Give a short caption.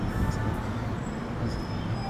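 NJ Transit commuter train standing at the platform, giving a steady low rumble.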